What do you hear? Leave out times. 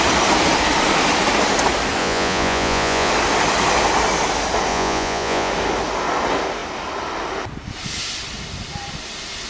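Double-deck RER C commuter train passing through the station at speed without stopping.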